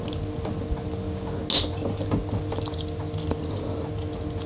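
One sharp plastic click about two seconds in: the top strain-relief clip of a blue IDC ribbon-cable connector snapping shut over the folded-back cable. Faint handling ticks of the plastic parts come before and after it.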